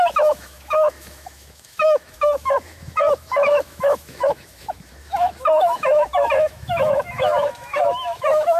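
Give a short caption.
Beagles baying as they run a rabbit.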